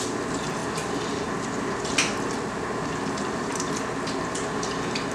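Hands rubbing cut limes over raw pork pieces in a glass bowl to clean the meat: soft wet squishing with a few light clicks, one sharper about one and a half seconds in, over a steady hiss.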